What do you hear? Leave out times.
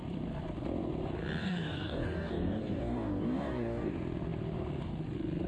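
Motocross bike engine heard close up from onboard, revving hard and dropping back over and over as the rider races.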